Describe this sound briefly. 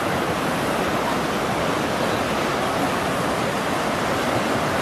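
Steady rush of whitewater pouring through an artificial canoe slalom course.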